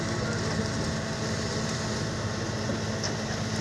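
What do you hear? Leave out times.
A fishing boat's engine running with a steady low hum, with a few light knocks of gear on deck.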